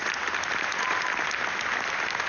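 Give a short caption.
A quiet moment.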